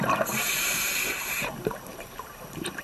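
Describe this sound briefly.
Scuba breathing through a demand regulator heard underwater.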